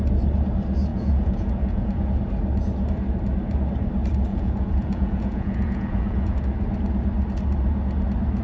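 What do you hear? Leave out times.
Cabin sound of a Plaxton Elite I coach on a Volvo B11RT chassis cruising at steady motorway speed: the even low drone of its rear-mounted straight-six diesel, with tyre and road noise over it.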